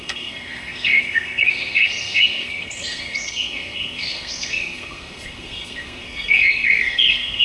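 Birds calling in the trees: quick looping chirps in clusters, loudest about one to two seconds in and again near the end.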